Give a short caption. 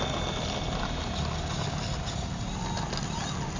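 Electric motor and propeller of an Ugly Stick RC plane taxiing at low throttle.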